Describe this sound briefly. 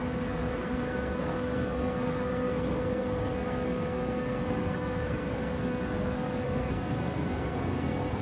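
Hydraulic baling press's electric motor and hydraulic pump running.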